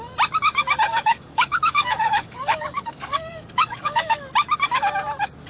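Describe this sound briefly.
Small dogs whining and yipping over and over in quick, high-pitched cries that rise and fall in pitch, excited on a car ride. A steady low engine hum of the moving car runs beneath.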